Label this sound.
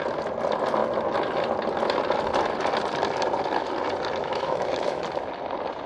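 suitcase wheels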